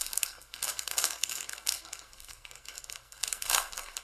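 Plastic cello-pack wrapper of Panini Select football cards crinkling as it is opened by hand, in a run of irregular crackles that grow louder near the end.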